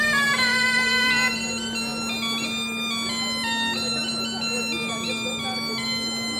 Av. Capart, Jette, Belgique - Bagpipe in a flea market
Cornemuse dans une brocante.
Tech Note : SP-TFB-2 binaural microphones → Olympus LS5, listen with headphones.